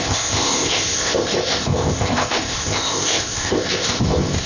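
Automatic plastic-card hot stamping machine running: its mechanism clacks and knocks about once or twice a second over a steady hiss.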